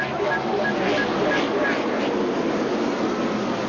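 A full field of NASCAR Cup stock cars with pushrod V8 engines accelerating together on a restart: many overlapping engine notes at full throttle, rising in pitch as the pack comes by. A short run of high beeps sounds over it during the first two seconds.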